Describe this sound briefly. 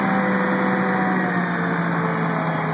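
Truck-mounted crane's engine running.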